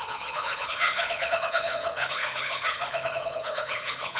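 A dense chorus of bird calls, rapid chattering notes running on without a break.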